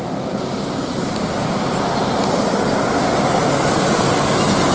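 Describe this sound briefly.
MSRTC state transport bus's diesel engine as the bus drives past.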